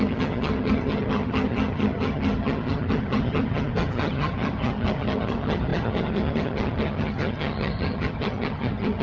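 Four-cylinder GWR Castle-class steam locomotive 7029 Clun Castle working hard as it pulls a train away, with rapid, even exhaust beats that fade slightly as it draws off.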